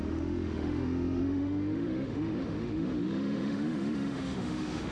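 Motocross bike engine running under throttle, its pitch climbing steadily for about two seconds, then rising and falling over and over as the throttle is worked along the dirt track.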